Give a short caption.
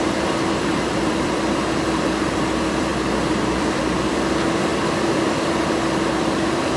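JCB 3DX backhoe loader's diesel engine running steadily while the backhoe arm digs, with a constant steady tone over the engine noise.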